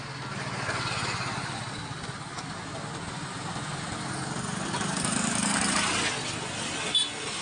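Motorbike and scooter traffic riding past at low speed, engines running steadily, one passing close and loudest about four and a half to five and a half seconds in. A single short sharp click or knock comes near the end.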